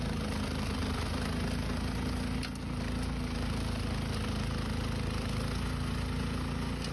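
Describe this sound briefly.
Ariens track-drive two-stage snowblower's engine running steadily under load as the machine chews through and throws snow.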